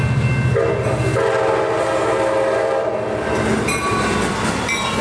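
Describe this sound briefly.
Diesel passenger locomotive (EMD F59PHI) running with a steady engine hum.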